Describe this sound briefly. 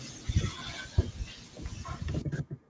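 Footsteps on stone paving with rubbing and handling noise from a hand-held camera carried at walking pace, heard as irregular low thumps over a steady hiss.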